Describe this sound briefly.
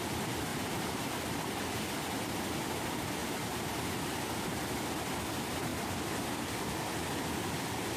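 Mountain stream water rushing and splashing over rocks, heard up close: a loud, steady rush that doesn't change.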